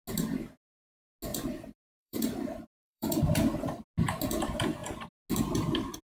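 Computer keyboard and mouse clicking in about seven short bursts, each cutting in and out sharply, with dead silence between.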